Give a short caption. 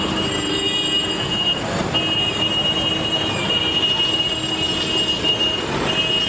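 Busy market-street noise heard from a moving cycle rickshaw: a steady jumble of traffic and crowd sound, with a thin high squeal running through it that breaks off briefly a few times.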